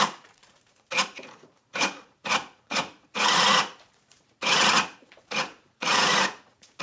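Ryobi cordless hammer drill on speed 2 boring a spade bit into a thick wooden beam, cutting in about a dozen short bursts with silent gaps between. The bit keeps binding and the drill bogs down and stalls, unable to finish the hole on speed 2.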